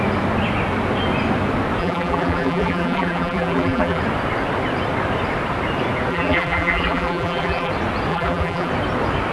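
Steady outdoor background hiss with faint bird chirps scattered through it; a short run of chirps about six to seven seconds in.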